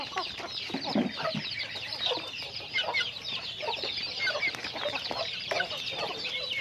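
A flock of chickens calling together: a dense, continuous chorus of high, short peeps, with lower clucks from the hens scattered through it.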